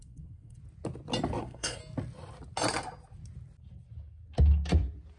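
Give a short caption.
Objects being handled: a string of clicks, knocks and rustles.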